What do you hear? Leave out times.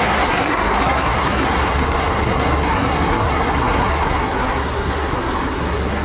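Bus engine running loud and steady.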